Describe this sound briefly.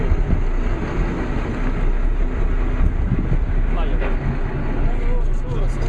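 Boat engine idling with a steady low hum.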